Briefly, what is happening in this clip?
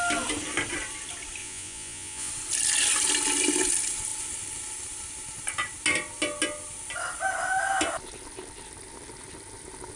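Chicken and masala sizzling in hot oil in an aluminium cooking pot, with several louder hissing surges as liquid goes into the hot pot and a few sharp metal ladle clicks.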